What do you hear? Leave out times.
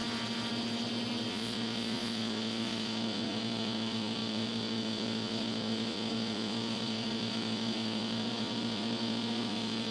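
DJI F450 Flamewheel quadcopter's four brushless motors and propellers whirring steadily in flight, heard up close from a phone mounted on the frame. The tone holds level throughout, a loud hum with a strong low note and a buzzy overtone.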